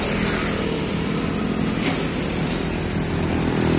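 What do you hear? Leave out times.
A small engine running steadily, with a low, even hum and no revving.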